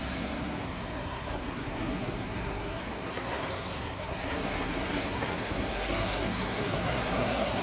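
Street traffic: a steady rumble and hiss of passing vehicles, growing slightly louder toward the end.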